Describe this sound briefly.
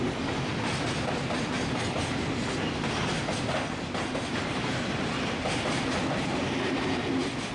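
Loaded container flatcars of a long freight train passing at speed, the wheels clattering steadily over the rail joints in a continuous clickety-clack.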